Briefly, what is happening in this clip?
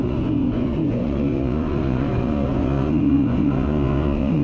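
Yamaha WR250F four-stroke single-cylinder dirt-bike engine under way on a trail.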